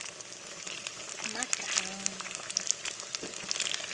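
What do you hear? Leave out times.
Meat frying in a pot on a wood-burning stove: a steady sizzle thick with crackles and pops.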